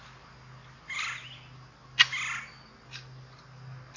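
Potato fork working wet, sandy soil: a short scrape of dirt about a second in, then a sharp click as the tines strike, followed at once by another scrape, and two fainter clicks later.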